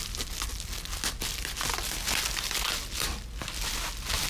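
Plastic bubble wrap crinkling and crackling as it is pulled open by hand, with several sharp snaps between about one and a half and three and a half seconds in.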